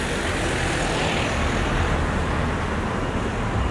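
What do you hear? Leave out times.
Road traffic passing.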